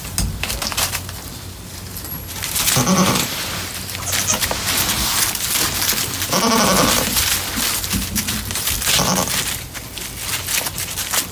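Nigerian Dwarf goats bleating three times, short calls about three seconds apart, the middle one the loudest. Light rustling and crunching of the wood-shaving bedding comes between the calls.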